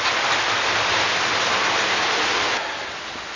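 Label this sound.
rain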